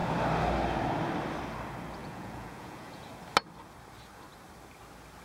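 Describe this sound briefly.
Eight-strand polyester rope being spliced with a metal Swedish fid.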